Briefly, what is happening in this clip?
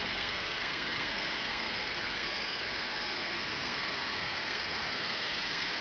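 Bombardier Dash 8 Q300's turboprop engines running at idle on the stand: a loud, steady whine and propeller noise that holds even throughout.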